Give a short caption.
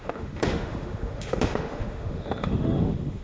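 Aerial fireworks going off.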